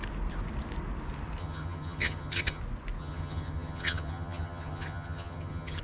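Cats chewing dry kibble close to the microphone: irregular sharp crunches, the loudest a moment in, around the middle and a little after.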